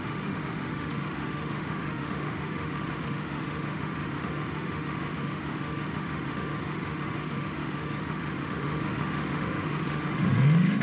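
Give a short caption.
A tractor engine running steadily at idle, with a constant even hum.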